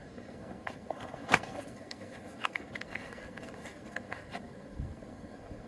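Handling noise from cardboard packaging and a charging cable being unpacked: scattered light clicks and taps, with one sharper knock about one and a half seconds in and a quick run of small clicks soon after.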